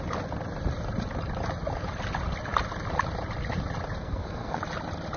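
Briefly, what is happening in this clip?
Steady low rumble of wind on the microphone and a small boat's outboard motor running in gear, with scattered light ticks and splashes as a hooked fish thrashes at the surface beside the boat.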